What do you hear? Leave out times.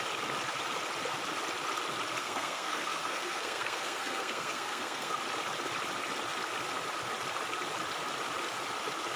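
Small rocky stream running, its water rushing over stones in a steady noise.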